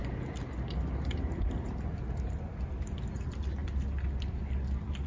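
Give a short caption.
Tabby cat chewing wet cat food from a plate, with small scattered wet clicks and smacks.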